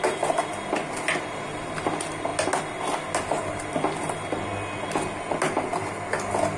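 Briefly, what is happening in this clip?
Plastic spoon stirring sugar into heating milk in a stainless steel saucepan, with irregular light clinks and scrapes against the pan.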